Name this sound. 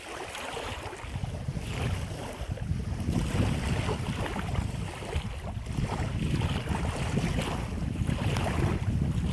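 wind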